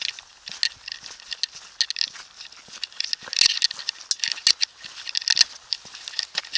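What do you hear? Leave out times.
Footsteps crunching irregularly on a gritty stone moorland path, with sharp crackling clicks at about walking pace.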